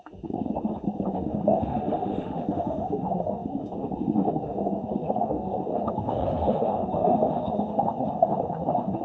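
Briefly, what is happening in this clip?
Underwater scuba breathing through a regulator: long stretches of exhaled bubbles separated by short quiet pauses, with a faint steady high tone behind.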